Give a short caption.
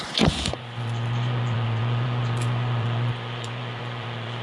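Phone handling noise.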